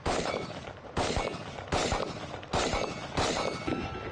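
Rifle fired in steady semi-automatic fire: six shots a little under a second apart, each trailing off in a long echo.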